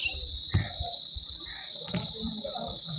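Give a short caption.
A steady high-pitched hiss or drone.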